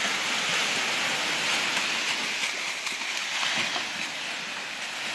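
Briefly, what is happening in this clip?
Sea surf washing in over a rocky shoreline: a steady, loud rush of breaking waves.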